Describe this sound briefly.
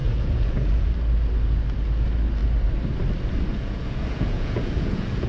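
Car driving on a rain-soaked road, heard from inside the cabin: a steady low rumble of engine and wet tyres with rain on the windscreen.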